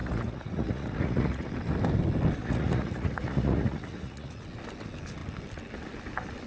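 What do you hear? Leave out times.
Wind rushing over the microphone of a mountain bike ride, with small clicks and rattles from the bike on the trail.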